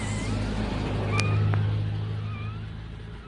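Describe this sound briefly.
Dog whimpering in labour.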